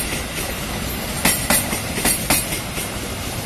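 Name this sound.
passing train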